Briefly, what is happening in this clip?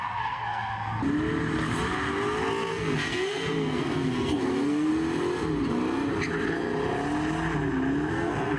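Drift cars sliding on a track: engines revving up and down as the throttle is worked, over steady tyre noise.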